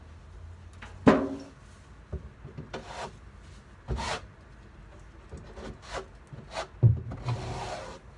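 Hand scraper scraping muck out of a wooden hutch floor in irregular strokes, with a few knocks against the wood.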